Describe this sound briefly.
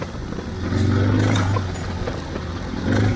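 Adventure motorcycle's engine running steadily under way on a gravel road, with some rattle and clatter.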